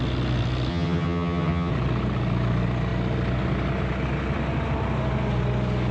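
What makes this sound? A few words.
engine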